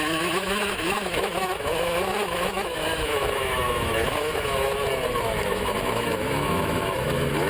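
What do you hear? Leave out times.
Yamaha YZ125 two-stroke motocross engine revving up and down again and again as it is ridden through the gears, heard close up from a handlebar-mounted camera.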